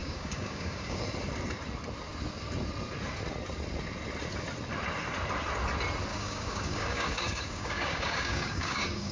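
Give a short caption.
Hydraulic excavators' diesel engines running steadily while a bucket digs into a pile of demolition rubble.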